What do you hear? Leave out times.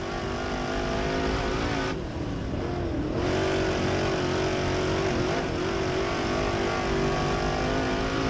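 Crate late model's V8 race engine at racing speed, heard from inside the car.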